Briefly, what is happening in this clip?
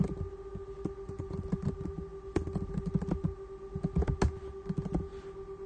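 Typing on a computer keyboard: irregular, quick keystroke clicks, over a steady low hum.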